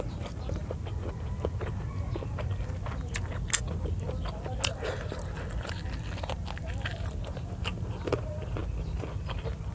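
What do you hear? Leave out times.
Mouth sounds of eating chicken neck adobo by hand: chewing and biting, with many scattered sharp clicks at irregular intervals over a low steady hum.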